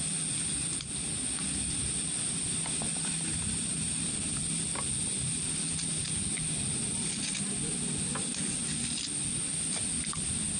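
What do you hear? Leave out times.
Steady high-pitched insect drone, with scattered soft clicks of a knife slicing through a red onion over a cooking pot.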